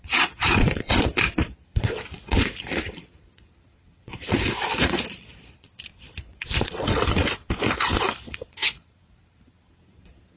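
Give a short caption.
Clear plastic shrink-wrap crinkling and tearing as it is pulled off a DVD box set.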